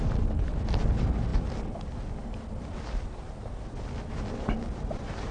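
Wind buffeting the microphone over a low rumble of an electric unicycle rolling along a dirt trail, with a few faint ticks.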